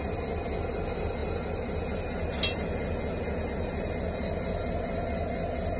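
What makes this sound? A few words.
train coupling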